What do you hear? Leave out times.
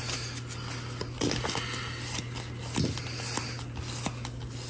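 Baseball trading cards and a foil pack wrapper being handled.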